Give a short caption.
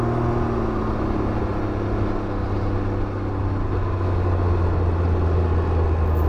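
Can-Am Ryker 900's three-cylinder engine pulling away under throttle.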